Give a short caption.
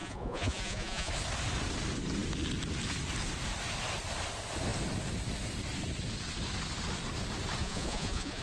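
Wind rushing over the microphone of a selfie-stick camera while riding a snowboard, mixed with the steady hiss and scrape of the board sliding over packed snow.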